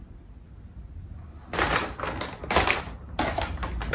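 Plastic food packaging, a bag of shredded mozzarella and a pepperoni pack, crinkling and rustling in several short crackly bursts from about two seconds in.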